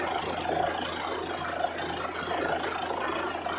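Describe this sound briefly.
Truck-mounted borewell drilling rig running steadily while drilling, its air compressor and drill making a dense, even din with a thin steady high whine.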